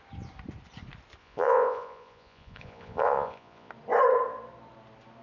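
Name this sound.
dog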